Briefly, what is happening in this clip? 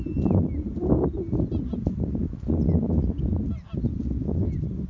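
Wind buffeting the microphone in gusts, with flamingos honking in the distance.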